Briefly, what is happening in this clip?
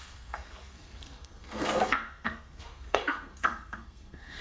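Chopsticks and dishes clattering: a series of sharp clicks and knocks.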